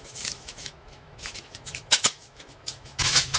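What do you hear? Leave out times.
Cardboard helmet box being handled and opened: taps, scrapes and flap movements of the cardboard.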